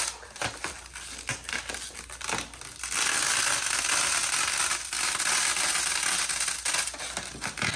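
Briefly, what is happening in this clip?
Clear protective plastic film being peeled off a mini fridge door, crackling and crinkling steadily.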